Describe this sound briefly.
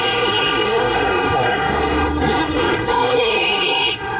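Many car horns honking at once from a slow line of passing cars, in long blasts and rapid runs of short toots, with people shouting.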